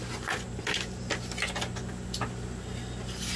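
A few faint, scattered clicks and taps of a plastic paper trimmer being lifted and set aside and card stock being handled on a table, with a slightly longer soft rustle near the end.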